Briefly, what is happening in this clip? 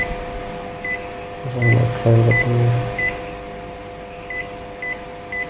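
Epson EcoTank printer's touchscreen control panel giving short, high key beeps, about nine spaced unevenly, one for each touch as the list is scrolled.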